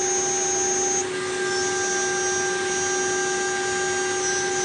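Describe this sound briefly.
CNC knife-cutting plotter cutting 12 mm foam PVC board: a steady machine hum runs throughout.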